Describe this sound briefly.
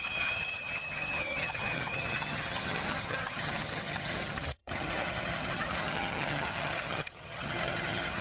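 Small tractor engines running under load, their engine speed stepping up and down as they work through a muddy obstacle course, with crowd chatter underneath.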